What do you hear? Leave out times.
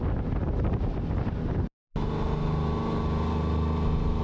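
Boat running across open water, with wind buffeting the microphone over engine and hull noise.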